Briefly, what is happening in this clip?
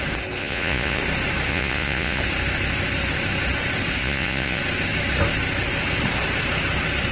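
Steady engine idling under a constant hiss, with no clear change in speed.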